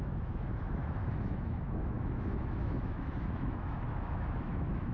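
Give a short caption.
Steady noise of a car driving on city roads: a constant low rumble of tyres and engine with a hiss of road noise.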